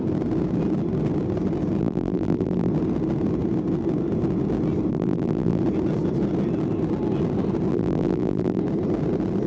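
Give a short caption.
Steady cabin noise inside a Boeing 737 climbing after takeoff: the engines at climb power and the rush of air past the fuselage blend into a dense, even rumble.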